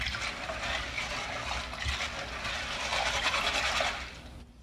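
Pinto beans being scrubbed through each other by hand in a pot of rinse water, a continuous rubbing and scraping of beans against one another and the pot that stops about four seconds in.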